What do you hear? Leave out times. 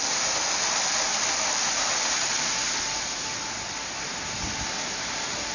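Automatic rollover car wash running.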